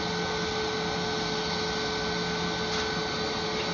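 Jet airliner's engines idling as it taxis slowly in to the gate: a steady whine over a broad hum.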